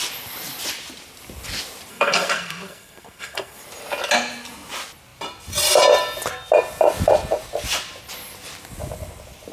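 Steel parts clanking and scraping as the seed disc opener blade is taken off a John Deere MaxEmerge XP planter row unit, with a ringing metal clang about five and a half seconds in.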